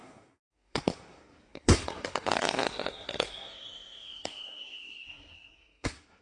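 Fireworks: a couple of sharp bangs about half a second in, then a loud bang about one and a half seconds in followed by a burst of crackling. A whistling firework sounds next, falling slowly in pitch for about three seconds, and one more sharp bang comes near the end.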